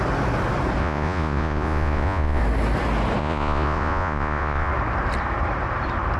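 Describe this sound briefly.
Road traffic noise, steady and rumbling, with wind buffeting the microphone.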